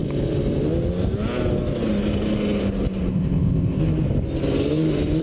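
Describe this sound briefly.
Quad ATV engine running under way, its pitch rising and falling continuously with the throttle.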